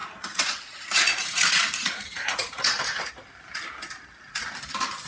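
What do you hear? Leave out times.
GraviTrax marble run in action: steel balls rolling and rattling along plastic rails and tracks. They clack through switches, splitters and levers and drop onto pieces below, in repeated bursts of clatter with sharp clicks.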